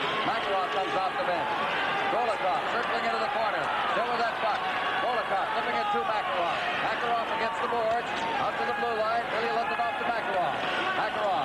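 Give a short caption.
Hockey arena crowd: many voices talking and calling out at once in a steady, unbroken din.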